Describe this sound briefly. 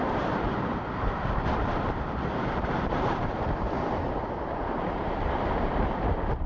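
Wind rushing and buffeting over the microphone of an action camera on a bicycle riding downhill at speed, loud and steady with brief flutters.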